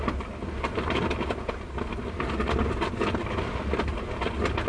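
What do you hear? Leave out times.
Strong wind gusting against a cargo van, heard from inside, an uneven rumble with scattered small knocks and rattles.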